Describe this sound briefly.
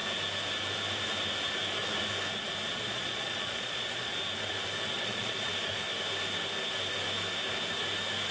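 FEIN KBM 50 Auto magnetic core drill running steadily with a high motor whine as its automatic feed drives a 50 mm core cutter.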